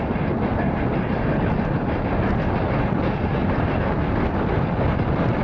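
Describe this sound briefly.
Steady wind rumble on the microphone of a bicycle-mounted camera, with tyre and road noise from the moving bike.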